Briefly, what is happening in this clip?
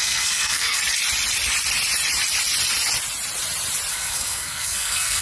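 Raw chicken strips sizzling in hot oil in a cast iron skillet.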